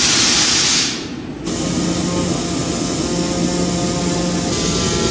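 An impact wrench runs on a wheel's lug nuts in one hissing burst from about half a second to just under one and a half seconds in, over steady shop noise. A steady low hum with faint overtones sets in about one and a half seconds in.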